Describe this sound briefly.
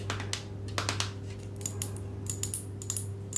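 Close-up ASMR tapping and scratching on hard objects: fast runs of small clicking taps, broken by stretches of brighter scratching.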